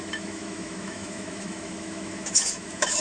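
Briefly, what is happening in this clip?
A spatula stirs chicken pieces in a non-stick pot, knocking sharply against the pot a few times.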